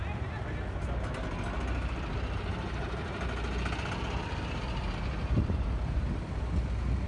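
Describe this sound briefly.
Background chatter of several people over a steady low rumble, with a few sharp clicks.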